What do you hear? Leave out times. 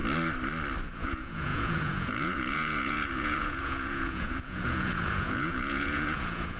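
Motocross dirt bike engine heard from on the bike, revving up and dropping back over and over as the rider works the throttle and gears around the track.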